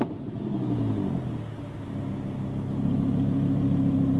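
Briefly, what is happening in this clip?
Lamborghini Huracán LP610-4's V10 with a Supersport exhaust revved while standing still.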